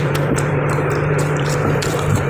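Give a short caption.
Chewing and small wet mouth clicks of someone eating soft black forest cake with whipped cream, over a steady low hum.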